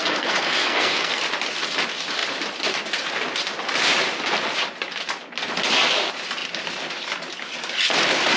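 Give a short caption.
Large clear plastic sheets crinkling and rustling continuously as they are handled and spread out.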